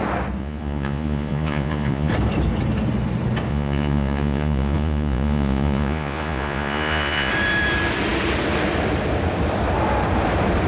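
A jeep's engine running steadily as it drives over rough ground, with the body and load rattling. The sound changes about six seconds in, and a few short high squeaks come a second or two later.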